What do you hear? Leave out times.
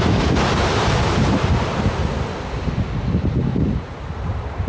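Wind buffeting the microphone over the wash of small waves breaking on a sandy beach.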